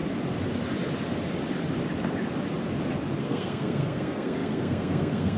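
Steady blizzard wind rushing and buffeting the microphone, a low, even noise.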